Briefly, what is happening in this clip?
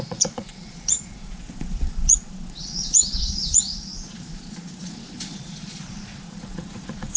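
Chestnut-vented nuthatch at its nest hole: many short high chirping calls, with several bursts of rapid tapping and scattered dull knocks as its bill works mud at the entrance of the nest.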